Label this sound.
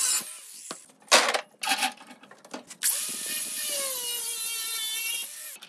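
grinder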